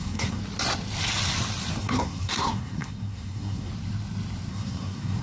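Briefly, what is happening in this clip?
Cuttlefish sizzling in sambal in a pan, with a spatula scraping and clacking against the pan in many short strokes as it is stirred.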